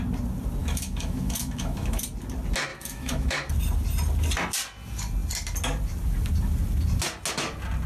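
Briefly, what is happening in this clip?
Irregular metallic clinks and knocks of hand tools, a spanner and a T-bar socket wrench, working the engine-mount bolts of a Harley-Davidson Sportster and being set down on a steel lift deck, over a steady low hum.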